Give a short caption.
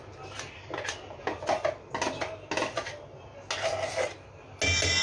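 Ground moong dal paste being scraped and knocked out of a steel mixer-grinder jar into a steel bowl: a quick run of metal scrapes and taps.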